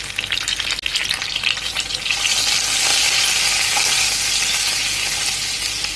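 Grated garlic, curry leaves and hing sizzling and crackling in hot oil in a kadhai as a tadka, stirred with a silicone spatula. The sizzle swells about two seconds in, and there is one sharp knock a little after half a second in.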